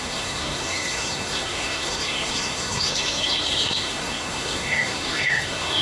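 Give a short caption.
Rufous-bellied thrush singing: a run of short, repeated fluting whistled phrases, joined at times by faster, higher trilled notes.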